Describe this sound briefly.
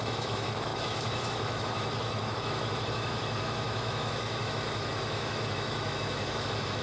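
Polaris Ranger side-by-side's engine running steadily while under way, a low even drone.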